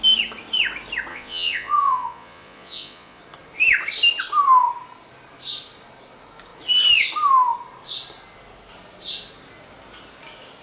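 Cockatiel calling: short high chirps about once a second, mixed with clear whistled notes that slide steeply down in pitch, coming in three loud groups. A few faint clicks near the end.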